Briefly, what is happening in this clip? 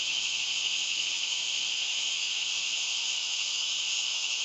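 Steady, high-pitched insect chorus, an unbroken hiss-like drone.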